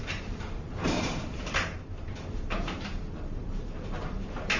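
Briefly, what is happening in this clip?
Metal storage cabinet door and hinge being shifted and knocked by hand while the door is lined up with its mounting holes. Scattered scrapes and clanks.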